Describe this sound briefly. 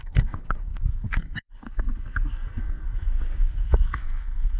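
Water sloshing and gurgling around a swimmer moving through shallow water, with frequent sharp clicks and knocks.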